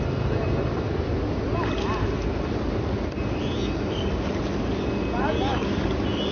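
Small engine-driven water pump running steadily with a constant hum, pumping water out of a puddle.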